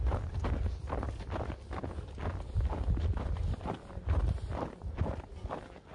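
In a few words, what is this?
footsteps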